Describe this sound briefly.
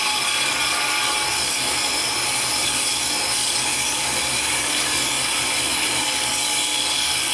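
Table saw running with its blade cutting through an acrylic sheet: a loud, steady, high-pitched whine and hiss that holds throughout.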